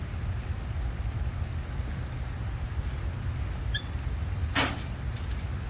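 Outdoor background of a steady low rumble and a faint high steady tone, with a few faint chirps about three and a half seconds in and one short, sharp clatter about four and a half seconds in as a liquor bottle and shot glass are handled.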